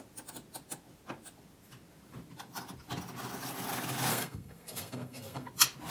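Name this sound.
knitting machine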